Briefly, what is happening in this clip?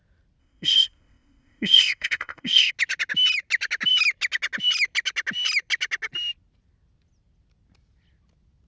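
Grey francolin calling: one loud note.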